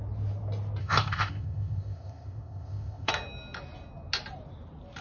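Small clicks and rattles of hands working a motorcycle starter relay solenoid and its plastic wiring connector. About three seconds in comes a sharp metallic clink with a brief ring, as of a small bolt knocking, and two more single clicks follow. A steady low hum stops about two seconds in.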